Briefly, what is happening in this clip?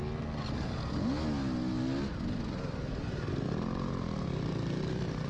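Enduro dirt bike engine heard from on board, revving up and down again and again as the throttle is worked through rough ground.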